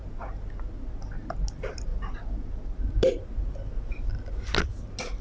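Two sharp plastic clicks about a second and a half apart, the first the louder, from a sauce bottle's flip-top cap being snapped open, with faint handling rustles between.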